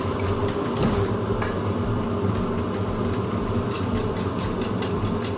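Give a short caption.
A whisk beating eggs in a stainless steel bowl, making a quick run of light scraping ticks, over a steady low hum.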